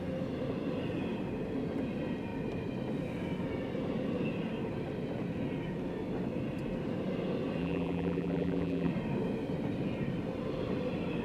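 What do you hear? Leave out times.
Freight locomotive horn sounds two blasts at the grade crossing.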